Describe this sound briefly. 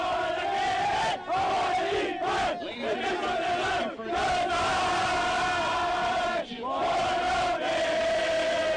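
A team of soccer players yelling and cheering together in a long, sustained group shout of victory celebration.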